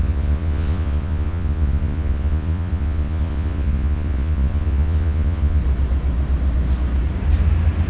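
Cat purring steadily, a low close rumble while it is being stroked.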